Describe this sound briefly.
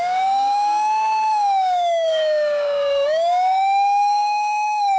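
Fire truck siren wailing loudly.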